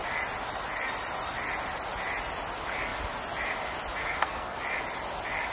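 An animal calling over and over in short, evenly spaced notes, about three every two seconds, with a single sharp snap about four seconds in.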